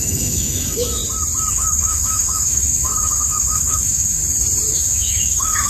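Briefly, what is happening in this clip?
Outdoor nature ambience: birds calling.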